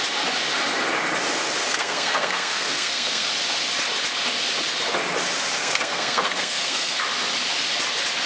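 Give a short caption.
Four-lane shot glass filling machine running: a loud, steady hissing noise from its mechanism, with continual fine clatter.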